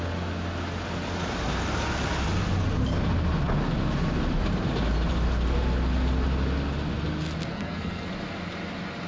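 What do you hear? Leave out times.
City bus in motion: engine rumble and road noise with occasional rattles and clicks.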